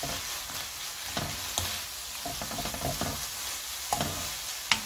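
Shishito peppers and dried anchovies sizzling in a nonstick frying pan while a spatula stirs and scrapes through them, with two sharp clicks of the spatula against the pan near the end.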